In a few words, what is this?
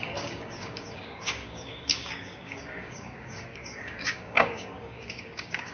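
eating watermelon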